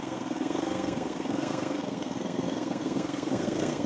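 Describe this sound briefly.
KTM 350 EXC-F dirt bike's single-cylinder four-stroke engine running steadily at low trail speed.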